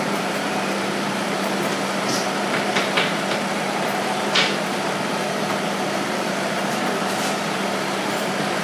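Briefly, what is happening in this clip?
Steady background hum with a constant low drone and hiss, as of room ventilation or electrical equipment. Over it, a palette knife working thick oil paint on a stretched canvas gives three short clicks.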